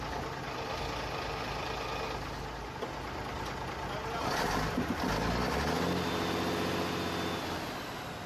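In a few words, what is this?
truck engine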